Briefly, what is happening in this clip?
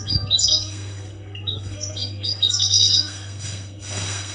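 Caged European goldfinch singing.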